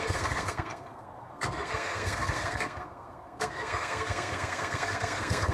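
Cold start of a golf cart's swapped-in Honda GX-clone single-cylinder overhead-valve engine on its electric starter, turned at the key. It cranks twice in short tries without staying running. On the third try, about three and a half seconds in, it catches and keeps running.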